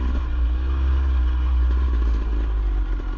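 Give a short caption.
KTM enduro dirt bike engine running on a trail ride, its pitch rising and falling again and again as the throttle is opened and closed.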